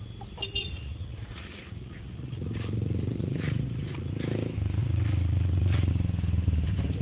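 A motor vehicle engine running with a low steady drone that grows louder from about two and a half seconds in. Scattered crunching clicks sound over it.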